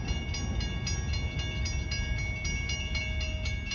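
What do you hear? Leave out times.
Railroad crossing warning bell ringing in rapid, even strokes over the fading rumble of the last freight cars rolling past.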